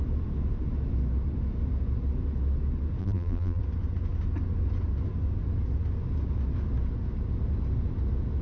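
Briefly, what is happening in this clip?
Steady low rumble of cabin noise inside a Bombardier CRJ-700 regional jet on final approach, from the twin rear-mounted engines and the air rushing past the fuselage. The level holds even throughout.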